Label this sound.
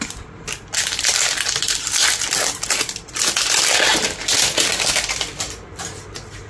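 booster pack wrapper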